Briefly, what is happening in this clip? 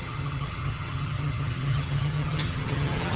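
A motor vehicle passing by.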